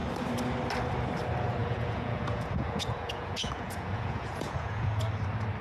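Tennis balls struck by rackets and bouncing on a hard court during a doubles rally: five or so sharp pops at uneven intervals, over a low steady hum.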